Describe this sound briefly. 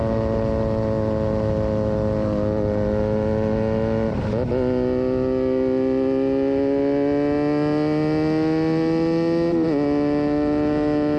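Sport motorcycle engine with an aftermarket exhaust running under way at steady revs. Its note drifts slowly up and down.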